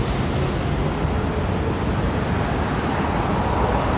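Steady outdoor rush of wind and water, with road traffic noise that swells about three seconds in.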